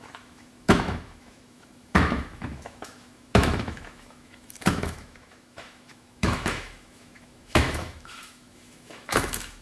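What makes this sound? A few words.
toy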